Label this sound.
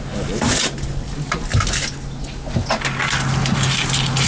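hand tools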